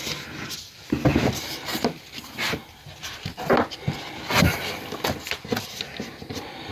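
Close handling sounds: scattered knocks, scrapes and rubbing as hands work a black plastic water pipe into an elbow compression fitting that won't seat.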